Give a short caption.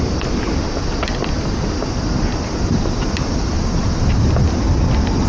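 A person walking on a paved path.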